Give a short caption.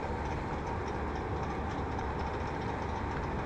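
Loud, steady outdoor rumble with no clear voices.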